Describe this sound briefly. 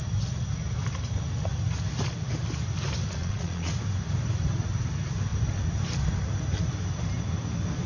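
Steady, high-pitched drone of insects such as crickets or cicadas over a constant low rumble, with a few faint ticks.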